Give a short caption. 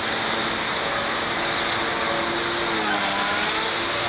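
XK K130 electric RC helicopter in flight, running on a 3D-printed main gear: a steady rotor buzz and motor whine whose pitch keeps rising and falling as the throttle changes.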